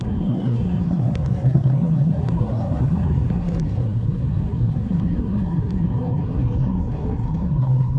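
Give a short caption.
Cabin sound aboard a 2009 MAN 18.310 HOCL-NL city bus running on compressed natural gas, with a ZF Ecomat automatic gearbox. The engine makes a steady low hum that swells slightly a few times, with a faint whine above it.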